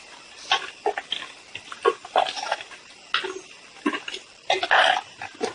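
Wooden spatula tapping and scraping against a stainless steel saucepan as whole tomatoes in a little water are turned over: faint, irregular knocks, the loudest about two-thirds of the way through.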